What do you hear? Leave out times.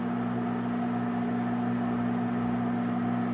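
Scattered knocks and clicks of handling.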